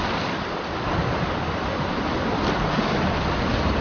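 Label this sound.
sea waves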